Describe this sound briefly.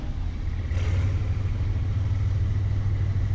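Diesel-electric locomotive engine running with a steady low throb.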